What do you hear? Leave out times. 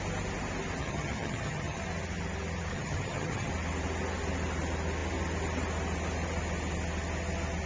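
Nissan Patrol 4800 VTC's 4.8-litre straight-six running steadily on a chassis dynamometer.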